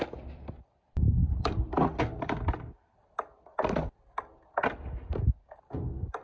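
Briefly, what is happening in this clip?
Skateboard clacking on concrete and a ledge: a string of sharp pops, slaps and landings of the board and wheels, with short stretches of rolling between hits. The hits come in two bunches.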